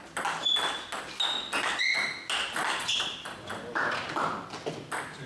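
Table tennis rally: the ball clicking sharply off the bats and the table in quick alternation, about two to three hits a second, with the rally ending just before the close.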